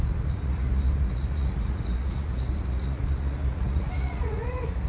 XingYa Park, Taipei City - in the Park
Holiday in the Park, Sitting in the park, Traffic Sound, Birds sound, Children and parents playing badminton
Please turn up the volume a little. Binaural recordings, Sony PCM D100+ Soundman OKM II